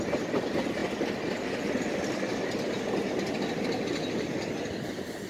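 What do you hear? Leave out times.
Passenger train coaches rolling past at speed, their steel wheels clattering in quick clicks over the rail joints.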